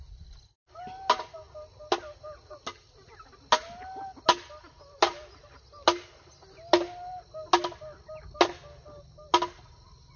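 A flock of chickens clucking as they feed, over a steady series of sharp knocks, about one every 0.8 seconds.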